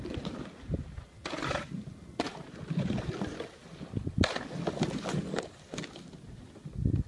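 Thin new lake ice cracking and crunching as a canoe is paddled through it, with several irregular sharp cracks and a burst of crunching about four and a half seconds in.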